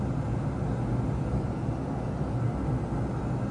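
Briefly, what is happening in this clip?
Steady low rumble of a Boeing 777 simulator's engine and runway-roll sound as the aircraft decelerates after a rejected takeoff.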